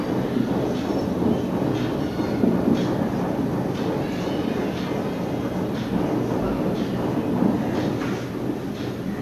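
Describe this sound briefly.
Marker pen strokes on a whiteboard, short faint scratches now and then, over a steady low rumble of background noise.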